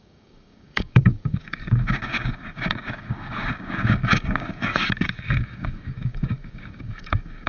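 Handling noise on a helmet-mounted camera: two sharp knocks about half a second in, then irregular scraping, rubbing and bumping as hands work at the helmet close to the microphone.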